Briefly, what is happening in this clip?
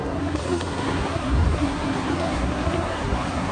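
Wind rumbling on the microphone, mixed with BMX tyres rolling on asphalt.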